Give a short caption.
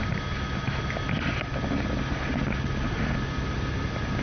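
Helicopter turbine engine and main rotor running on the ground, heard from inside the cockpit as a steady rotor drone.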